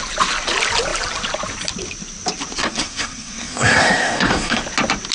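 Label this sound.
landing net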